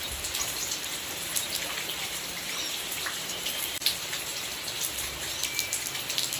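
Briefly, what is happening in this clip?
Steady rain falling through a leafy tree, with many small, sharp drop taps scattered through the hiss.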